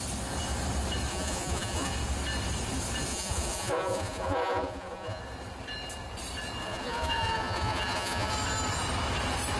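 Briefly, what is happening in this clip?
BNSF diesel-led manifest freight train passing at a grade crossing.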